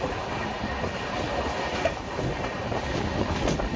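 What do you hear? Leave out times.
Shatabdi Express passenger train running at speed, heard from beside the coach: a steady rushing rumble of wheels on the rails with a clickety-clack of the wheels over the track.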